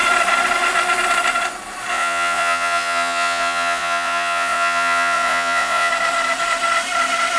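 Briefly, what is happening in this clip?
A band saw running with its blade cutting lengthwise through a wide hardwood board in a resaw: a steady whine over the hiss of the cut, dipping briefly a few times as the feed eases.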